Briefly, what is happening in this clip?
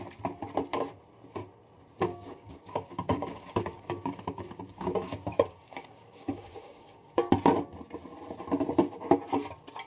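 Air fryer drawer and basket being washed with a sponge and dish soap in a stainless steel sink: running water, scrubbing, and the parts knocking against the sink.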